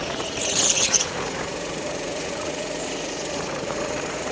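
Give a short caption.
A rental go-kart's small engine running under the driver, heard from on board.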